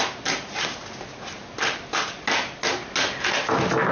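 Tarot cards being shuffled by hand: a run of crisp card slaps, about three a second, with a short pause around a second in.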